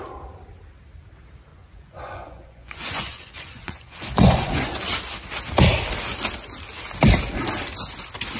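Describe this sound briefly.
Felling axe chopping into the trunk of a dead, partly rotten oak.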